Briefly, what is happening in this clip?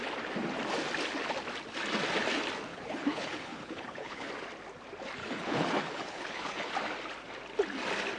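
Bow wave of the schooner STS Malcolm Miller, heard from the lee quarter as she sails in a light wind.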